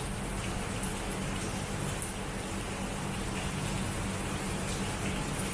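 Heavy rain falling steadily on trees and pavement, an even hiss with faint scattered drop ticks and a steady low hum underneath.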